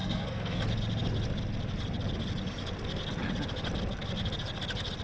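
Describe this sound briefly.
Utility buggy driving along a rutted dirt track.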